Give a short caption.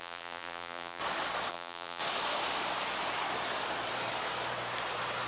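Steady rushing of water along the hull of a moving houseboat.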